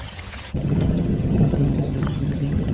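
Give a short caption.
Steady rain falling.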